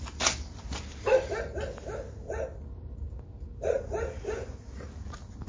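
A dog barking: a quick run of short barks about one and a half seconds in, and another run a little after three and a half seconds in, with a few sharp clicks between.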